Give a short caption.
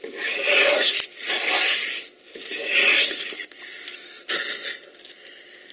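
Wooden grooving plane cutting a groove along the edge of a board: about five quick strokes, each a rasping swish of the blade lifting a shaving.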